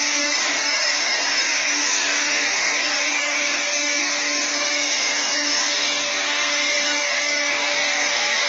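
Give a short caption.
Wood router motor on a CNC gantry running steadily at high speed with a constant whine as its small ball-nose bit makes a finishing pass in wood.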